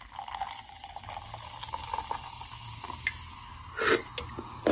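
Hard seltzer poured from a can into a cup, splashing and fizzing steadily for about three and a half seconds, its tone rising slightly as the cup fills. Near the end come a short sip and a sharp knock.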